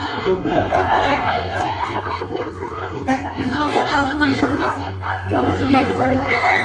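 Several people talking at once, overlapping indoor chatter with no single clear voice.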